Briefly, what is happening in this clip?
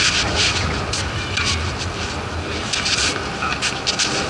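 Tennis balls being gathered up with a racket and hand on a hard court.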